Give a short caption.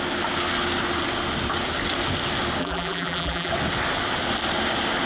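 Volvo EC210B excavator's diesel engine running steadily while it works.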